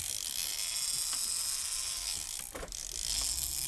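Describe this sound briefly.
Fishing reel drag buzzing in a steady high whine as a hooked bluefin tuna pulls line.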